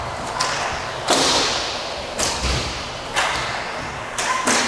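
Hockey game impacts in a large echoing rink: about six sharp knocks and slaps of sticks, puck and bodies against the boards, the loudest about a second in.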